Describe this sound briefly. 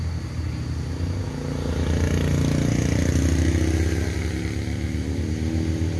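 Road traffic passing.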